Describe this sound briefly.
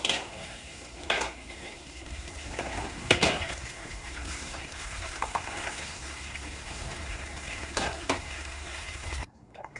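Stainless steel bowls and a spoon clattering in a basin while water is scooped and poured over them, with repeated sharp clinks.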